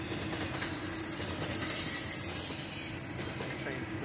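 Double-stack container freight train rolling past at close range, a steady rumble of wheels on rail. A high-pitched squeal from the wheels starts about a second in and lasts a couple of seconds.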